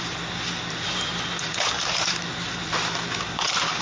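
Aluminium foil and plastic food film crinkling as the wrap around the meat is cut and pulled open by hand, in two short crackly bursts about two seconds in and near the end, over a steady low hum.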